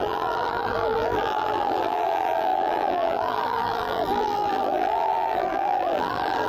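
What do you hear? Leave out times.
A large crowd of men shouting protest slogans together, many voices overlapping, loud and unbroken.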